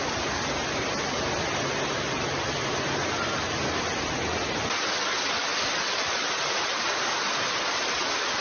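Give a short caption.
Fast floodwater rushing along a street, a steady loud rush of water.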